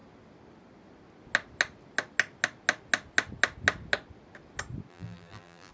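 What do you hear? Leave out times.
Hammer striking nails into a wooden board to fix a trout to it: a run of five sharp strikes.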